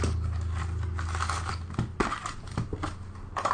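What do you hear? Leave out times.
Hands unwrapping and opening a sealed Upper Deck trading-card hobby box and its foil packs: crinkling and tearing of wrapper and cardboard, with many short sharp snaps.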